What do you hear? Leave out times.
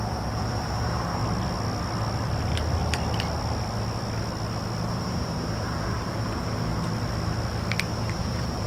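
Crickets trilling in a steady, high, unbroken chorus over a low background rumble, with a few faint clicks.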